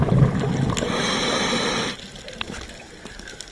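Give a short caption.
A scuba diver breathing through a regulator underwater.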